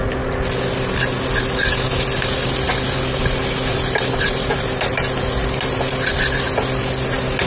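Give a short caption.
Onion-and-spice masala frying in mustard oil in a steel kadhai.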